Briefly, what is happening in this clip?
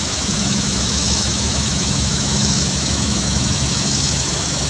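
Steady outdoor background hiss, brightest in the high range.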